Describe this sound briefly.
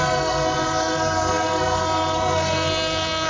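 Loram rail grinder sounding its multi-chime air horn in the long, long, short, long pattern of a grade-crossing signal.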